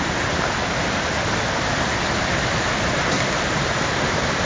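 Steady rushing of a river flowing over rocks, an even hiss with no change, and a brief high click about three seconds in.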